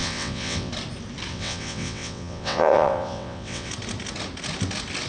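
A dog gives one short bark about two and a half seconds in, falling in pitch. Around it, camera shutters click in quick runs.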